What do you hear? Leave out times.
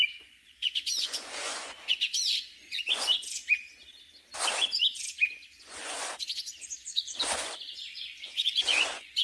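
Birds chirping and singing throughout.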